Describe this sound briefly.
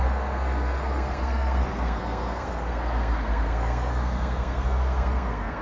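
Steady multi-lane road traffic noise: a continuous wash of passing cars over a deep, unbroken low rumble, gently swelling and easing.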